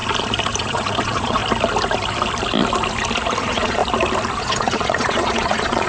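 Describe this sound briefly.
Creek water trickling and splashing over rocks, with a small cascade pouring into a shallow pool. A steady rush made of many small splashes.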